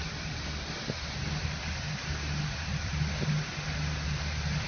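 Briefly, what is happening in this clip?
Boat engine with a freshly reassembled sterndrive outdrive running steadily in gear, a low even hum.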